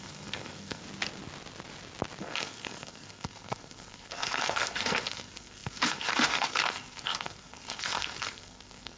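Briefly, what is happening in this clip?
Irregular rustling and crunching noises in clusters.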